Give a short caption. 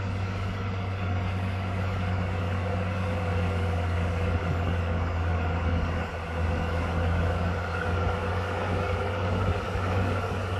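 Diesel engine of heavy earthmoving machinery running steadily with a deep hum.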